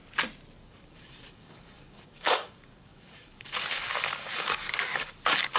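Hands unpacking a lunch. There are two short, sharp swishes, then paper and plastic wrappings rustling and crinkling about three and a half seconds in, and a few quick crackles near the end as a paper candy tube is handled.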